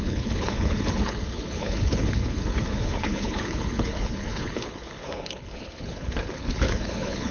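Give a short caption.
Mountain bike descending a rough dirt trail: tyres crunching over dry leaves and loose stones, with a steady run of knocks and rattles from the bike over the bumps.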